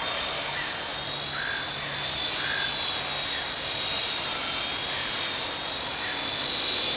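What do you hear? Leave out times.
Home-made sub-micro collective-pitch RC helicopter in flight: a high electric motor and rotor whine that swells and fades as it moves about.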